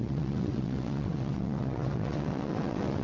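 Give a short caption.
Ski boat running steadily at towing speed: engine noise mixed with rushing water and wind buffeting the microphone.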